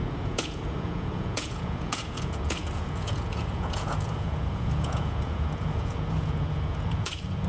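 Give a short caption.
Buck 632 Masa fixed-blade knife chopping hard, springy dried palm-frond stalks against a wooden stump.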